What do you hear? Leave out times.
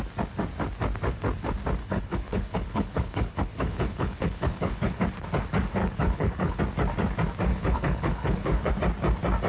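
Steam locomotive chuffing in an even, rapid rhythm of exhaust beats, growing louder as it comes closer, recorded on a 1935 stereo film soundtrack.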